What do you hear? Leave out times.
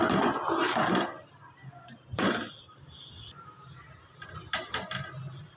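Metal spoon stirring milk in a metal saucepan, scraping and knocking against the pan in a few short bursts, with lighter clinks between them.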